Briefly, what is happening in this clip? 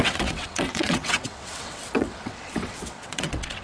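Goat kid's hooves clattering on a small wooden playhouse roof covered in roofing felt as it scrambles up and walks along it.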